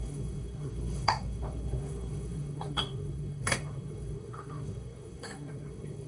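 Glass teaware being handled on a tea tray: about four light clinks and knocks as a glass lid and pitcher are lifted and set down, the one a little past the middle the sharpest, over a steady low hum.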